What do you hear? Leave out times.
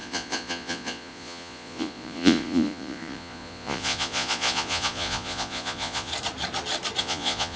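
Green plastic sieve shaken over a metal pan, sifting a cornflour and powdered sugar mix.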